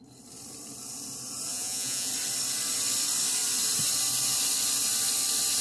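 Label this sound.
rotary tool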